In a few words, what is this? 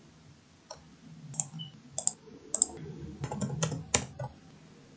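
keyboard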